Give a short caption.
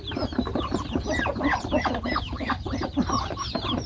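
Chickens at a feed tray clucking, with a constant stream of high, quick, falling peeps from young birds over the lower clucks.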